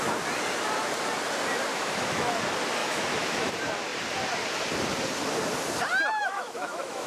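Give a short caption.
Rough sea breaking against a concrete breakwater: a loud, steady rush of surf and spray.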